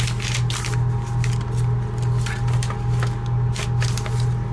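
Thick paper pages of a handmade junk journal being turned and handled, giving crisp rustles and flaps that come in clusters near the start, around the middle and near the end, over a steady low hum.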